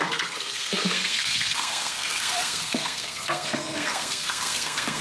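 Peeled boiled eggs sizzling and crackling in hot oil in an aluminium pot, with a few knocks as more eggs are dropped in.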